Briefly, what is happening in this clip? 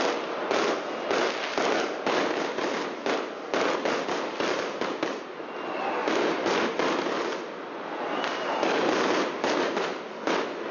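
Fireworks display going off in a dense, rapid string of bangs and crackles.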